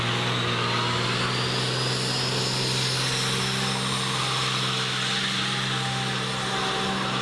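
An engine running steadily at a constant speed: a loud, even drone with a hiss over it, the pitch not changing.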